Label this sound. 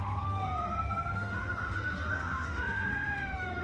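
siren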